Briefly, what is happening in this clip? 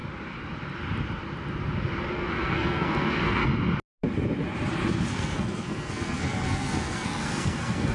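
Boeing 737 jet engines on landing and rollout.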